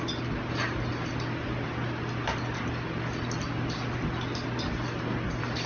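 Two dogs play-wrestling: scuffling on a rug with scattered short clinks of collar tags and some dog vocalising, over a steady low hum.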